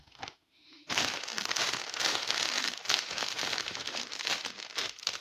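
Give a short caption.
Plastic bag of breaded chicken nuggets crinkling and rustling as it is pulled out of its cardboard box and handled.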